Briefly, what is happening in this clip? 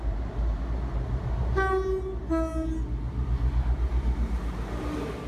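Freight train passing close by: a diesel locomotive arrives with a deep engine rumble and sounds its two-tone horn in two short blasts.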